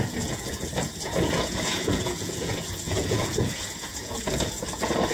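Dry jasmine rice being scooped out of its bag with a cup: a run of irregular rustles and grain patter.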